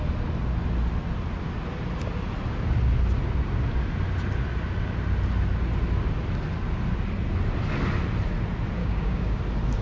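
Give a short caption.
Outdoor city street ambience: a steady low rumble and hiss.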